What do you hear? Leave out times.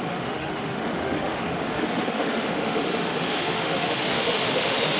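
Automatic tunnel car wash heard from inside the car.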